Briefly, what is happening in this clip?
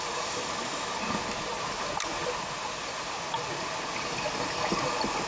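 Underwater sound through a camera housing.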